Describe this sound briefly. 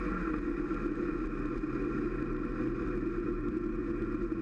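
Motorcycle engine running on the move, its pitch rising and falling a few times as the throttle opens and closes, under a steady rush of wind on the microphone.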